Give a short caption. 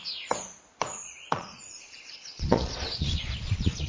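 A knife cutting wood in a long run of sharp clicking strokes, with small birds chirping throughout.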